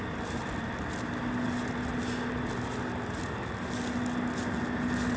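Diesel railcar engine idling: a steady hum with one held low tone, growing slightly louder toward the end.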